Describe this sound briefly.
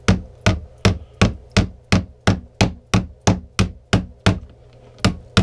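An aluminum water bottle used as a hammer, striking a nail head on a wooden board again and again.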